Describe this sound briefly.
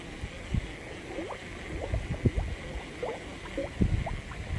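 Shallow lake water sloshing as someone wades through it.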